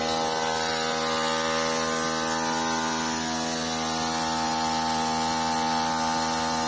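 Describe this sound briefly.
Mitsubishi T170 two-stroke brush cutter engine held at high revs, driving a shaft-mounted water pump that is pumping river water.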